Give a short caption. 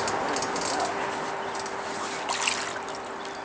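A hooked grayling splashing at the surface as it is played on a float rod and centrepin reel.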